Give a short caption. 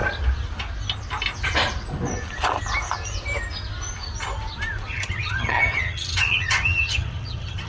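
Small birds chirping on and off in short rising and falling notes, with a few sharp clicks and knocks from satellite dish parts being handled during assembly.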